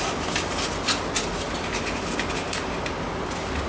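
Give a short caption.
A sheet of paper being folded and creased by hand: irregular crackles and rustles as the folds are pressed flat, with a few sharper snaps, over a steady faint hiss.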